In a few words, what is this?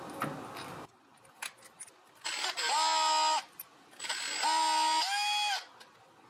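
power tool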